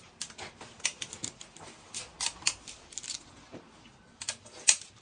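Irregular light metallic clicks and taps of small engine parts being handled and set on an aluminium cylinder head, with one sharper click a little after four and a half seconds in.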